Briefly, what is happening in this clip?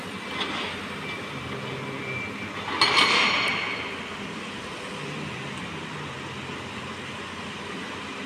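Heavy earth-moving machines working in a stone quarry: a backhoe loader and an excavator with their diesel engines running steadily.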